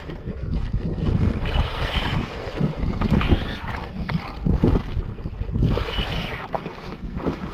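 Sea water sloshing and splashing against a kayak hull, with wind buffeting the microphone.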